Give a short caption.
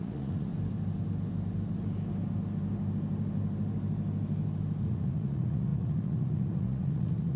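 Steady low road and engine hum heard from inside a vehicle moving at speed.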